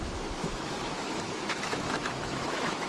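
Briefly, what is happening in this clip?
Shallow river water rushing over a rocky spill in a narrow channel, heard from a kayak running through it, with scattered splashes and knocks from the paddle and hull.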